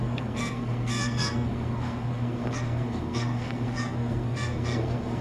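Blue jay giving a quick series of short calls, roughly one or two a second, over a steady low hum.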